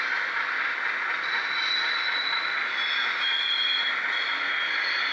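HO scale model diesel locomotive and its cars running along the track: a steady whirring rumble of the motor and wheels on the rails, with thin high squeals that come and go.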